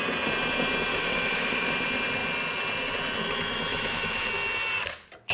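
Cordless impact wrench spinning a scissor jack's lead screw through a socket, lowering the jack: a steady motor whine that runs for about five seconds and then stops.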